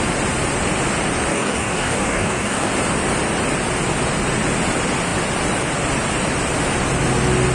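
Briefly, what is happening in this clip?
Caterpillar 3306 inline-six diesel engine of an Ingersoll Rand 750 CFM portable air compressor running steadily.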